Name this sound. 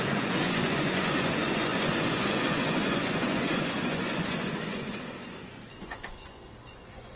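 train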